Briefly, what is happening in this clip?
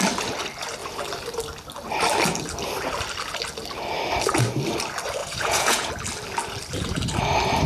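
Canal water splashing and trickling as a fishing magnet on a rope is worked in the water at the bank's edge.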